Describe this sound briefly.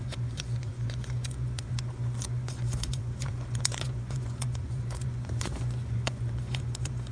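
Vinyl LP jackets in clear plastic outer sleeves being flipped through by hand: plastic crinkling and cardboard sliding against cardboard, with many small irregular clicks. A steady low hum runs underneath.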